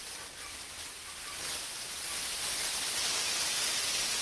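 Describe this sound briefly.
Dry hay being pulled apart from a bale by hand and spread as fresh bedding. The stems rustle and crackle in two long swells.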